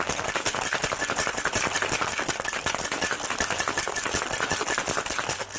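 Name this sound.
cocktail shaker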